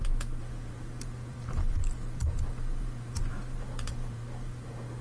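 Scattered sharp clicks of a computer mouse and keyboard, about eight or ten spread unevenly, over a faint steady low hum.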